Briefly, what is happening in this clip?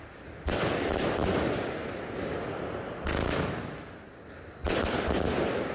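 Dynomite Fireworks Alter Ego, a 35-shot 500-gram consumer firework cake, firing.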